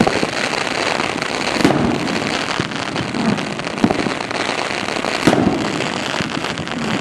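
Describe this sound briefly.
A DM554 Braggin Rights 500g fireworks cake firing 2-inch "Mega-Burst" shells.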